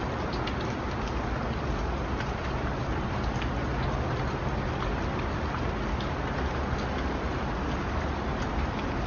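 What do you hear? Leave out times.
Steady light rain falling, with scattered drops ticking, over a steady low rumble.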